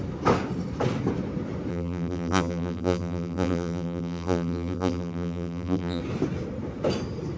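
Container freight wagons rolling past: a steady rumble with sharp, irregular clacks about every half second as the wheels strike the rail joints.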